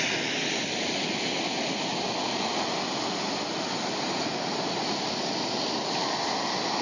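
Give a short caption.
Large typhoon-swell ocean surf breaking and washing ashore: a continuous rush of white water.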